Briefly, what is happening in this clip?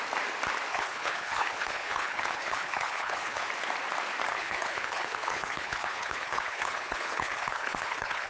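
Audience applauding.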